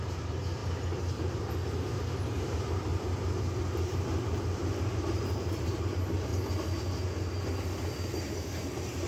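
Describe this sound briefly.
Freight train of hopper wagons rolling past close by, its wheels clacking over the rail joints.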